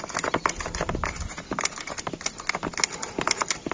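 Grease gun pumping grease into a vertical pivot pin of a tractor's articulation joint, its mechanism clicking and clacking in a quick, irregular run.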